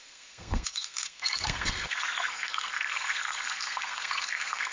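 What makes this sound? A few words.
truck and water pour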